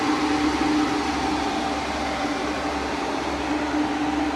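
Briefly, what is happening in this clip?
Cooling fans and water pump of a home-built Peltier car air-conditioning unit running, a steady whirring hum with a couple of constant tones.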